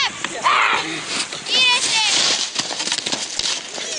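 Two loud shouted calls of encouragement, one at the start and one about two seconds in, over sharp clicks of ski poles planting on hard-packed snow as skiers skate in.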